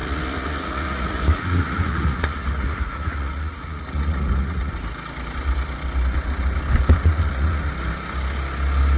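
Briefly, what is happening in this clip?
Racing kart engine running hard at speed, its pitch rising and falling as the kart accelerates and slows through the corners, with a heavy low rumble of wind buffeting the kart-mounted microphone.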